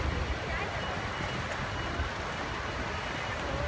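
Steady low rumble of a bus engine idling and street traffic, with scattered voices of passers-by.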